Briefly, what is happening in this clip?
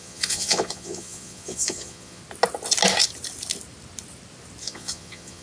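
Brazilian white knee tarantula (Acanthoscurria geniculata) crunching a mantis in its fangs: irregular small cracks, clicks and crackling as the prey's body is crushed.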